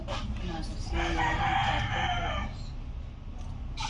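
A single long, loud animal call, lasting about a second and a half and starting about a second in.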